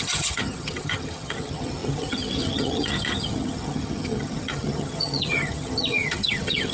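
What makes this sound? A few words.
scraping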